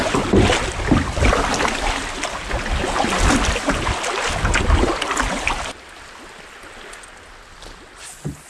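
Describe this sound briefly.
Canoe being paddled through choppy water: water splashing and slapping against the hull under paddle strokes, with heavy wind buffeting the microphone in irregular gusts.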